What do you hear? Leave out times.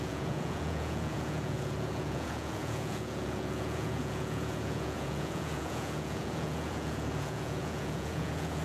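Long-tail boat's engine running steadily at cruising speed, heard from aboard over the rush of water along the hull.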